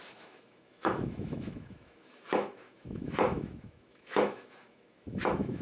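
A cleaver chopping peeled raw potatoes on a wooden cutting board, cutting them into thick pieces for french fries. There are five sharp knocks on the board, spaced about a second apart.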